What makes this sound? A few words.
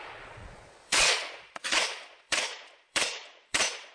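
handgun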